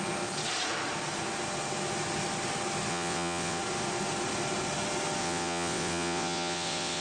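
PVC crusher (hammer mill) running steadily and grinding PVC board, a loud even rushing noise with a few steady whine tones; it turns briefly harsher and brighter about a second or two in.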